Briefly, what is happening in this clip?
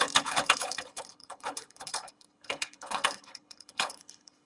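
A screwdriver driving screws through a graphics card's metal bracket into a computer case.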